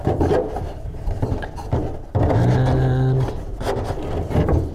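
Rope rubbing and scraping against wood as a knot in a varnished deck rope is worked by hand along toward the kayak's gunwale, with a few light knocks. A brief low hum sounds near the middle.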